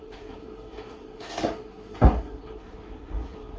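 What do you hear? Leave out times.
A few scattered knocks and clunks of kitchen things being handled.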